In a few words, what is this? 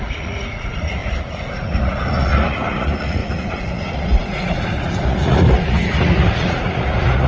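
aircraft engine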